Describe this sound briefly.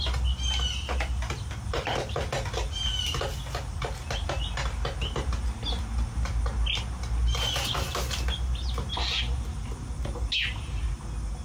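Young chickens a couple of weeks old peeping now and then, with short high calls scattered through, amid many small clicks of scratching and pecking and brief wing flutters. There is a steady low hum underneath.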